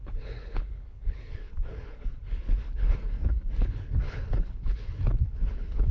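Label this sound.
runner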